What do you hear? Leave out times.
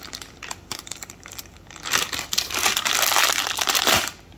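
Clear plastic bag crinkling and rustling as it is handled and opened.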